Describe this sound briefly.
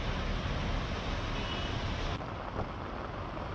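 Street sound of road vehicles moving through flooded roads under a steady rush of noise, changing abruptly several times.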